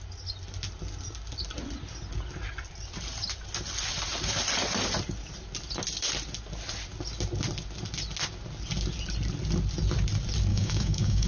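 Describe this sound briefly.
Dry brushwood and straw rustling and crackling as they are handled and pushed into a mud firebox, with a few sharp snaps and cracks.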